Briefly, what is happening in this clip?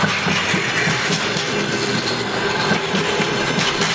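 Passenger train rolling past at speed: a steady rumble with a regular clickety-clack of steel wheels over rail joints.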